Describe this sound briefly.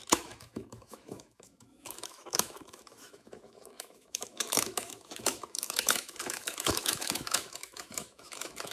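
A cardboard hanger box of trading cards being torn open and its contents pulled out.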